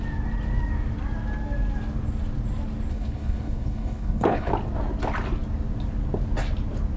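A wet small dog being scrubbed and lathered in a plastic basin of water: soft rubbing and sloshing, then a few sharp splashes a little past halfway, the first the loudest. A steady low hum runs underneath.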